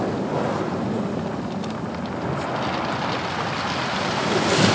Soundscapes > Nature
Nice - Seaside, Waves Crash, Laughter
Recorded on an iPhone SE.